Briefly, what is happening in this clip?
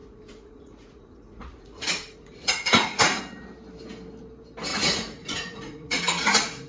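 Metal fork clinking and scraping against a bowl, in irregular clusters of short, sharp knocks as pasta is picked from it.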